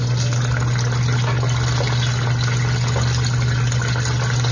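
Hot oil in an electric deep fryer bubbling and crackling hard around battered fried chicken as the basket goes back in to finish cooking, over a steady low hum. The sound cuts off suddenly near the end.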